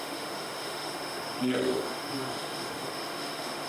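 An insect chirping in a steady, high-pitched, evenly pulsed rhythm. A man's short spoken word cuts in a little before halfway.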